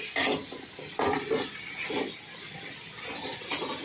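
A metal spatula scraping and clinking against an aluminium wok while petai beans are stir-fried. A few sharp scrapes come in the first two seconds, then lighter taps.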